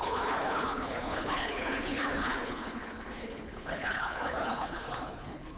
Yuanli Station, Yuanli Township - Walking at the station
Walking at the station, Many high school students
Miaoli County, Taiwan, 19 January 2017